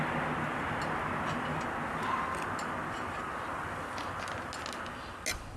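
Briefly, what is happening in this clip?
Portable gas cassette stove burner under a cast-iron waffle iron, hissing steadily with faint ticks.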